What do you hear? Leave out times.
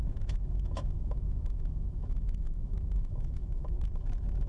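Car driving slowly, heard from inside the cabin: a steady low rumble of engine and tyres on the road, with scattered light clicks and rattles.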